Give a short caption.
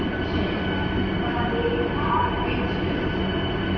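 Vande Bharat Express electric trainset moving slowly along the platform: a steady rumble of coaches rolling on the rails under a constant electric hum.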